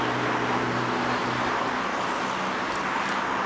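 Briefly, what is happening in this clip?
Jet engines of an easyJet Airbus A320 landing.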